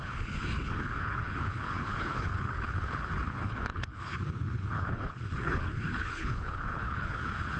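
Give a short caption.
Steady, loud rush of freefall wind over a helmet-mounted camera's microphone during a skydive.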